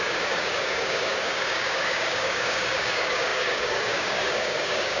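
Electric model freight train running along its track: a steady whirring rumble of wheels and motor as the cars roll past.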